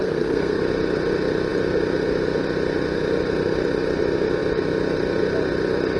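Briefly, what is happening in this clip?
A steady, unchanging mechanical drone, engine-like, with a few fixed tones over a dense hum.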